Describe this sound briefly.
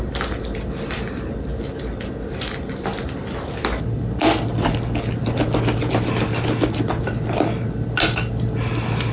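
Wire whisk stirring thick pancake batter in a glass bowl: faint wet stirring with scattered clicks of the whisk against the glass.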